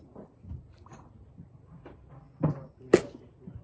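Two knocks about half a second apart, roughly three seconds in: a duller thud, then a sharper, louder knock.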